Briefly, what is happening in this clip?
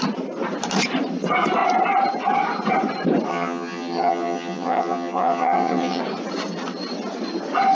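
Computer mouse clicking in irregular bunches of sharp clicks, with a few ratchet-like ticks like a scroll wheel being turned, over a low room hum.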